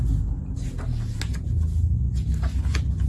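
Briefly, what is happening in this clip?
Pages of a hardback book being leafed through and handled: scattered soft paper rustles and light taps over a steady low hum.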